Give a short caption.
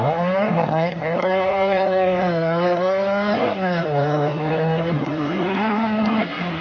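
Rally car engines running hard as several cars pass in turn, revs dropping and climbing again through the bend, with tyre noise as the cars slide and throw up dust.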